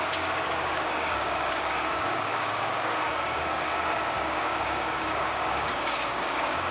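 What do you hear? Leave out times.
A farm tractor's diesel engine runs steadily as the tractor drives along, heard from the driver's seat.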